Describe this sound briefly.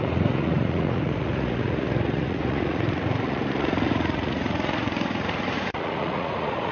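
Formation of military helicopters and V-22 Osprey tiltrotors flying over: a loud, steady rumble of rotor noise, heaviest in the low end.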